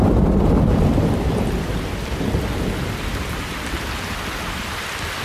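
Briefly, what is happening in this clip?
Heavy vehicle pulling away, its motor tone climbing in steps and swelling into a loud rushing noise that slowly fades. Later another vehicle approaches.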